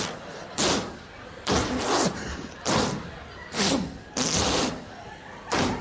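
A man making rhythmic beatbox-style mouth noises, a clumsy attempt at a rap beat: a sharp hissing spit with a short falling grunt, repeated about once a second.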